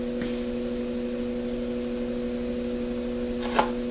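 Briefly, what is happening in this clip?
Steady electrical mains hum, a low buzz of a few even tones.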